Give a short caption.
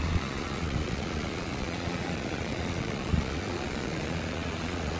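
Steady rush of a small waterfall and rocky creek, with an uneven low rumble on the microphone underneath.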